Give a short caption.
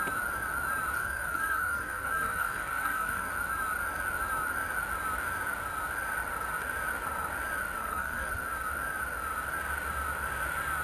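A siren sounding continuously, its pitch wavering rapidly up and down in an even warble, over a low background rumble.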